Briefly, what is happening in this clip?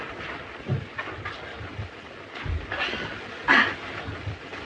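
Footsteps on wooden stairs and heavy panting breaths from a woman climbing with a laden wicker laundry basket.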